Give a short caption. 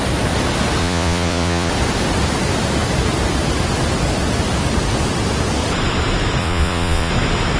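The Rhine Falls' white water crashing down close by: a loud, steady rush of falling water.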